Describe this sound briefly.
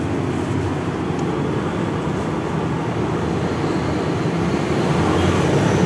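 Motor vehicle travelling steadily.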